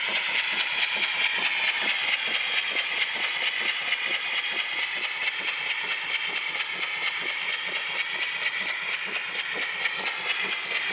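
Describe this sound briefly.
Small steam donkey hoist engine running, with a steady, even beat of exhaust chuffs over a constant hiss of escaping steam.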